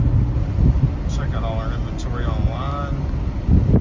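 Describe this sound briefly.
Cabin noise of a 2012 Toyota Prius Plug-in pulling away from a stop.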